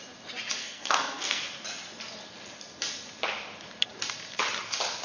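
Sport blowguns being fired: several short, sharp puffs and taps spaced through the few seconds, each fading quickly, with one brief click about four seconds in.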